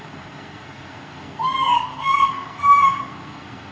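Three short, pitched animal calls in quick succession, each about half a second long, starting about one and a half seconds in.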